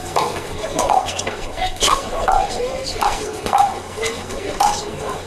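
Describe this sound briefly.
Pickleball paddles hitting a plastic ball back and forth in a long rally.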